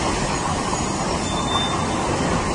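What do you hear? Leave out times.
Rotary milking parlour machinery running.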